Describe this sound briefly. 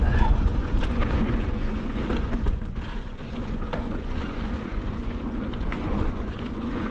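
Mountain bike rolling over dry, gravelly desert singletrack, with wind rumbling on the action camera's microphone, tyre crunch, and rattling knocks from the bike over rocks.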